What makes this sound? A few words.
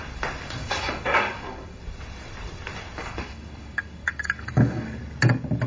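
cup and saucer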